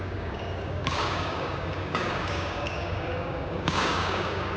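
Badminton rally: sharp racket strikes on the shuttlecock about a second apart, ringing in the large sports hall, over a steady low hum.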